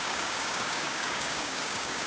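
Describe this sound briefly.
Heavy rain pouring down in a thunderstorm.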